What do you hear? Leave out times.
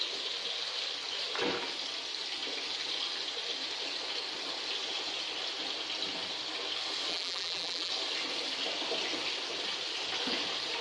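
Steady rushing noise of running water.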